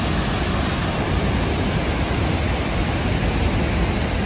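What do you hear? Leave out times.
Barron Falls in heavy flood after wet-season rain, heard close up from its base: a loud, steady rush of falling water and spray.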